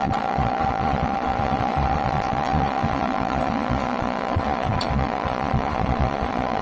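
Steady hum of an electric fan with a faint steady whine, over soft, irregular low thuds of eating by hand and chewing.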